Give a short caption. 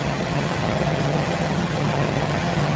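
Autorack freight cars of a CSX train rolling past at steady speed: a continuous rumble of steel wheels on rail with some clickety-clack.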